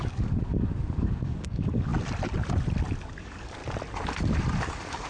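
Hooked salmon splashing and thrashing in shallow water at a pebble bank as it is landed, in irregular bursts with low buffeting rumble and scattered clicks.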